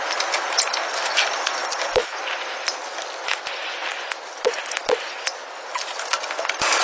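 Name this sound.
TIG welder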